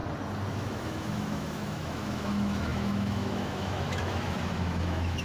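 Low steady motor hum, the loudest sound, with a sharp lovebird chirp right at the start and a couple of faint short chirps about four and five seconds in.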